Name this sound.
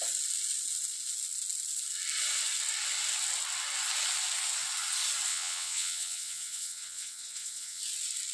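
sizzling batter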